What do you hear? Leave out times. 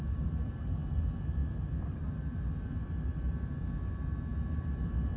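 Steady cabin noise of an Airbus A380 with Rolls-Royce Trent 970 engines: a deep, even rumble of engines and airflow with a few steady whining tones above it.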